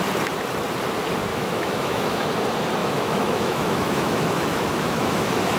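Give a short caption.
Sea waves breaking and washing over a rocky shore: a steady, continuous rush of churning surf and foam.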